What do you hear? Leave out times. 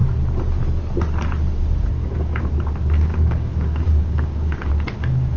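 Paper being folded and creased by hand: scattered light taps, crinkles and rustles.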